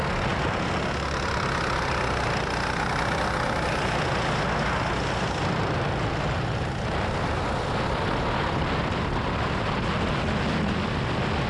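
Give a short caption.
Go-kart's small engine running under throttle, heard onboard, its pitch rising and falling as it speeds up and slows.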